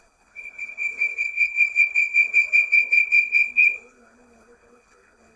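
A young chestnut-bellied partridge (puyuh gonggong) giving a whistled call: a rapid train of pulses on one high pitch, about five a second, growing louder over about three seconds and ending with a short upward flick.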